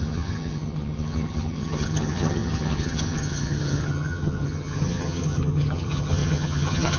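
Wind buffeting the microphone, a low rumbling noise that grows stronger from about three seconds in.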